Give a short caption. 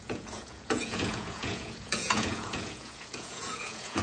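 A ladle stirring pork curry in an aluminium kadai, scraping and clinking against the pan over the sizzle of the simmering gravy.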